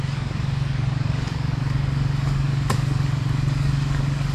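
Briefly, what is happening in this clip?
An engine running steadily at a low, even hum, with a few sharp clicks or knocks over it.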